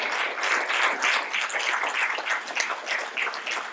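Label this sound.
applause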